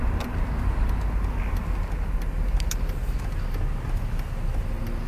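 Convertible Mercedes-Benz rolling slowly with the roof down: a steady low engine and road rumble mixed with open-air wind noise, with a few faint clicks.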